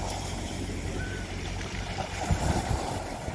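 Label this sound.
sea waves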